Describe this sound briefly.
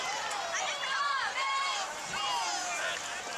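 Spectators at a football game yelling and cheering during a play, many voices at once.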